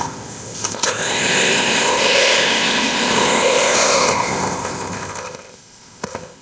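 Electric hand mixer with twin wire beaters creaming margarine, butter and powdered sugar in a ceramic bowl. The motor starts with a click about a second in and runs with a steady whine, then winds down with falling pitch about four and a half seconds in. There are a few light clicks before and after.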